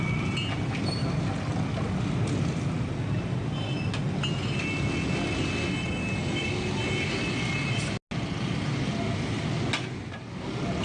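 Busy street traffic noise: a steady rumble of motor traffic with a few short knocks, cutting out for an instant about two-thirds of the way through.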